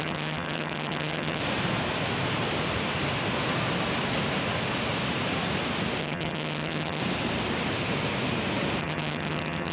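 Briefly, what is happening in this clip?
Waterfall in spate: a torrent of muddy floodwater pouring over the falls and churning through the pool below, a steady, loud rush of water.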